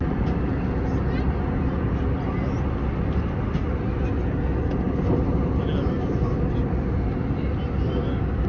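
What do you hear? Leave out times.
Airliner cabin noise: the steady rumble and rush of the engines and airflow heard from inside the passenger cabin.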